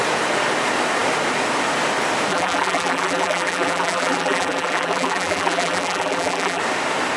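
Steady, even rushing noise with no rhythm or tones.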